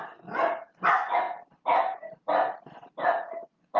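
A dog barking repeatedly, about seven barks at an even pace, roughly two a second.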